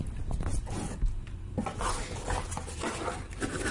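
Cardboard packaging being handled: a run of small knocks, scrapes and rustles as the box's inner cardboard tray is pulled out.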